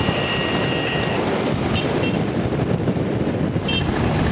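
Steady road and wind noise from riding in a moving vehicle through city traffic. A thin high tone is held for about a second near the start, and a few short high chirps follow later.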